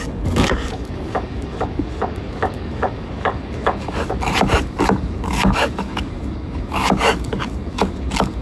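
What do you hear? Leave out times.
Kitchen knife chopping an onion on a wooden cutting board.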